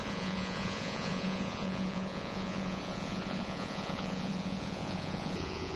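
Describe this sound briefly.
Komatsu D68ESS bulldozer's diesel engine running steadily with a low, even hum as the dozer works.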